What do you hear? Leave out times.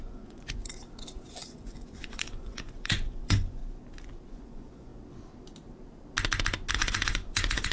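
Typing on a KBDfans Taco75 mechanical keyboard with an aluminium plate, L+F Gateron Uhmknown switches, GMK Minimal keycaps and no foam.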